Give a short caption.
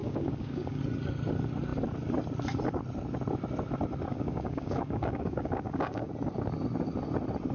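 Motorcycle riding at road speed: a steady engine hum under loud wind noise rushing and buffeting across the helmet-mounted microphone.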